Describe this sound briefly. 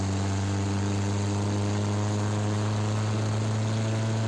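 Tractor engine running under way, its pitch slowly climbing as it gathers speed.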